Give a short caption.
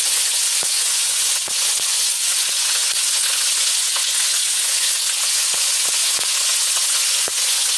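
Stuffed green bell pepper pieces filled with minced fish paste sizzling steadily in hot oil in a wok, with scattered crackles as they are turned with tongs to brown evenly.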